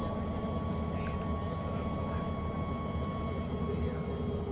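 MAN NG313 articulated city bus's 310 hp diesel engine idling steadily, with a thin high whine over the low rumble.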